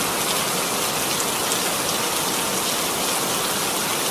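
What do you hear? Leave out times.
Heavy rain falling steadily: an even hiss of many drops, unchanging throughout.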